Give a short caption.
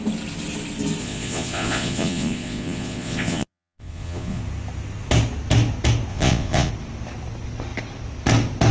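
Chickens clucking and peeping in the background, with a run of short falling chirps.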